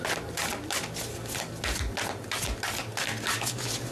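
A deck of oracle cards being shuffled by hand, lifted packet by packet from one hand into the other. It makes a quick, uneven run of crisp card snaps and flicks, several a second.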